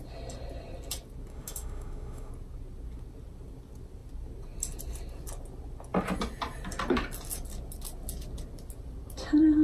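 String of Christmas lights being untangled by hand, the plastic bulbs and wire clicking and rattling against each other in scattered bunches. A brief hum from a voice near the end.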